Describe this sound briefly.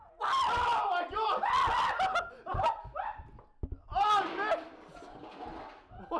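Young men shouting, shrieking and laughing, starting with one long held yell, and with a few sharp thumps among the voices.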